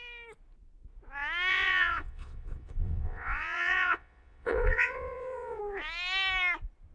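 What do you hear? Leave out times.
Domestic cats meowing.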